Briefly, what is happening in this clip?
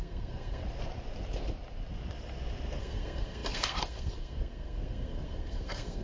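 A four-wheel-drive ute driving slowly along a bush track: a steady low rumble of engine, tyres and wind on the mounted camera, with thorny branches scraping, crackling and snapping along the bodywork several times.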